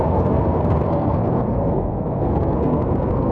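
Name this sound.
wind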